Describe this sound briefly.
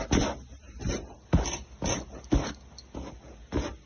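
Fingers scratching and rubbing on woven couch upholstery.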